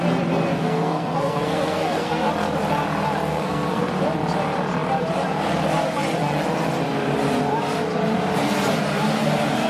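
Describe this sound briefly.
Several banger racing cars' engines running and revving together, their notes wandering up and down.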